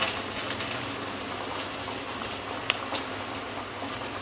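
Masala-battered baby corn pieces deep-frying in hot oil, a steady bubbling sizzle and crackle, with a couple of sharper pops about three seconds in.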